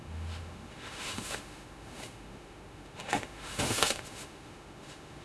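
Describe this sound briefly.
Vintage paper pages of a thick handmade junk journal being turned and handled.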